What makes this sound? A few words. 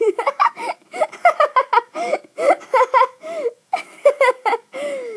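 laughter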